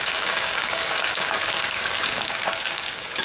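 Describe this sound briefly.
Small whole fish deep-frying in a pan of hot oil.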